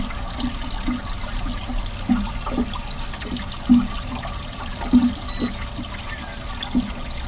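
Small waves lapping and slapping against the hull of a small aluminum boat in irregular soft knocks, about two a second, over a steady low wind rumble on the microphone.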